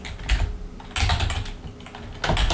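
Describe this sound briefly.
Computer keyboard typing in about four short bursts of keystrokes with brief pauses between them.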